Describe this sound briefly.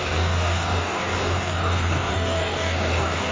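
850 hp Albach Diamant 2000 drum wood chipper running at full load, chipping logs and blowing the chips out through its discharge chute. It makes a loud, steady deep drone with a constant high whine over it.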